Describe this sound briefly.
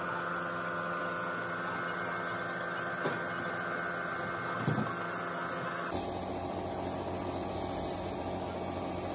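An air compressor runs with a steady hum, feeding a spray gun that is spraying paint onto a truck cabin.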